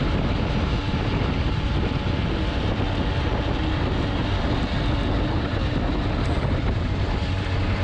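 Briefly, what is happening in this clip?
Derny pacing motorbike's small engine running steadily just ahead, under heavy wind rush on the microphone.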